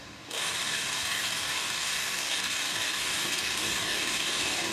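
ZY20U43 industrial zigzag sewing machine running at speed, stitching through denim: a steady, fast mechanical run that starts abruptly about half a second in, over a quieter hum, and stops just before the end.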